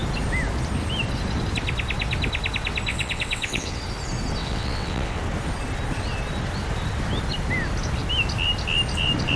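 Small songbirds chirping, with a fast trill about one and a half seconds in and a quick run of about seven chirps near the end, over a steady low rumble.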